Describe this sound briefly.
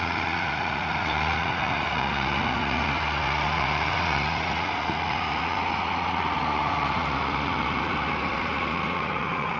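Massey Ferguson 265 tractor's three-cylinder diesel engine running steadily and working hard while pulling an overloaded sand trolley.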